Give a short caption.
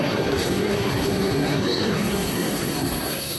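Freight train cars rolling past at speed close by, a steady loud rush of steel wheels on rail. The noise dips briefly a few times as the gaps between cars go by.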